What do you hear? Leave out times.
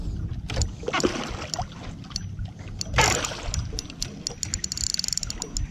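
Sounds of a small fishing boat on the water.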